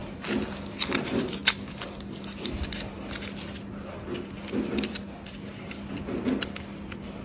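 Small miniature-oven parts handled and pressed together between the fingers: scattered light clicks and taps with soft rubbing, the sharpest click a little over a second in. A steady low hum runs underneath.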